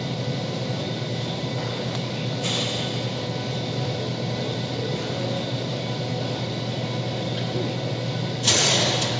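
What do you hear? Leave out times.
Steady broad hiss of gym room noise.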